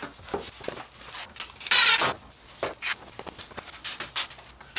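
Workshop handling noises: a series of short knocks and clicks as tools and parts are handled and set down on a wooden workbench, with one louder rustling burst about two seconds in.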